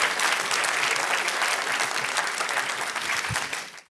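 A large seated audience applauding, a dense steady clapping that fades away and cuts off near the end.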